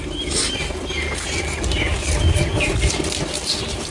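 Small birds chirping in many short, high calls, over a steady low rumble on the microphone.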